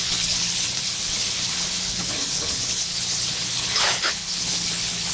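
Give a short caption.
Burger patties sizzling steadily on a hot flat-top griddle, with a few sharp clicks of metal utensils against the griddle over a low steady hum.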